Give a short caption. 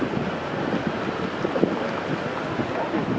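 Motorcade cars driving slowly past, a steady rush of engine and tyre noise with wind on the microphone.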